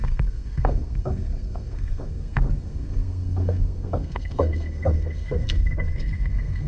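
Footsteps and a walking pole splashing through shallow water, a string of irregular sharp splashes and knocks over a steady low rumble.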